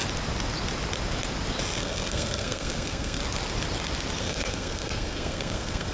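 Capelin grilling on a wire net over charcoal in a shichirin: faint, scattered crackling and popping, with two sharper clicks a little past the middle.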